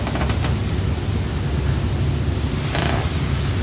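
Steady low room rumble, with faint rustling of hands on a cotton shirt as a chiropractor feels along the shoulder and upper back: no joint crack is heard.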